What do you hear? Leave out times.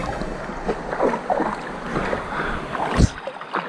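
Shallow stream water splashing and trickling around wading feet and a hand net being lifted out dripping.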